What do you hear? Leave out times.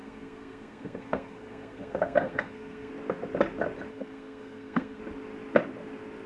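A Java macaque handling a small wooden box and picking through seeds on a stovetop, making irregular wooden clicks and knocks.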